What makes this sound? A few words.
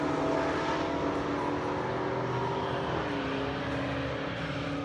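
race car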